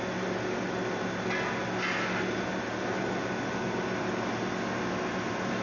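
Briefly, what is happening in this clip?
Brass-melting induction furnace running with a steady, loud hum made of several constant tones.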